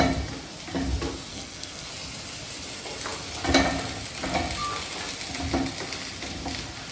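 Chopped potato, carrot and red capsicum dropped by hand into a pan of onions frying in oil: a faint steady sizzle, with soft knocks as pieces land, the loudest about three and a half seconds in.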